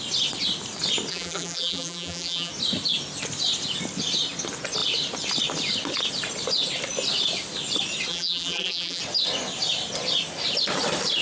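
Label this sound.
bird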